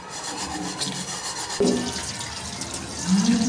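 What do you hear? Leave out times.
Steel wool scrubbing the base of an aluminium pot coated with cleaning paste, a continuous scratchy rub.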